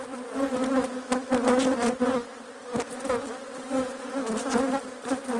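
Honeybees buzzing around an opened hive of a crowded colony. A steady drone is overlaid by individual bees whining past close by, rising and falling in pitch, with a few light clicks.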